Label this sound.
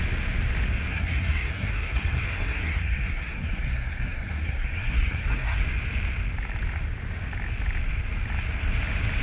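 wind noise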